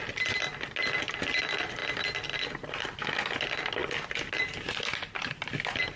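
Small chocolate-coated protein balls pouring from a foil snack pouch into a ceramic bowl: a quick run of clicks and clinks as they drop and bounce in the bowl, with the pouch crinkling as it is shaken. The clinking stops suddenly near the end.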